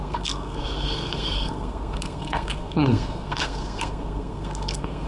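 Close-miked eating sounds: chewing and wet mouth smacks on spicy meatballs and rice, with scattered sharp clicks. A short falling hum about three seconds in is the loudest moment.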